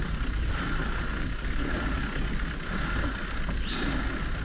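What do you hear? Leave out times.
Steady high-pitched insect chorus, with the low rumble of bicycle tyres rolling on a dirt trail beneath it.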